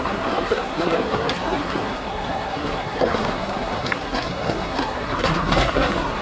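Steady rush of wind over the microphone and tyre noise on wet ground while riding a Sur-Ron X electric dirt bike.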